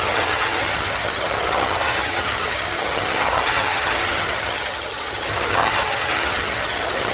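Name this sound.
car engine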